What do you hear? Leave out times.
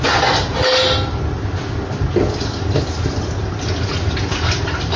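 Steamer pot simmering, water bubbling faintly under the tray of glutinous rice.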